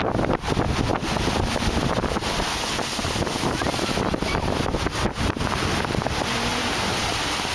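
Large lake waves breaking and splashing against breakwater boulders and a concrete pier edge, with wind buffeting the microphone.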